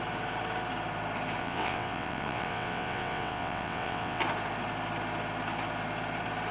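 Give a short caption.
LS G3033H compact tractor's three-cylinder diesel engine running steadily at constant speed while it powers the LB1100 backhoe's hydraulics digging out a stump.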